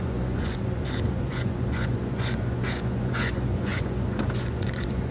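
Hand ratchet with a 10 mm socket clicking in short bursts, about two a second, as the nut on a battery terminal clamp is tightened.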